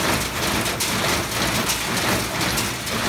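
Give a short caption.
New Holland small square baler and its tractor running: a steady engine drone under the clatter of the baler's mechanism, pulsing at a regular beat.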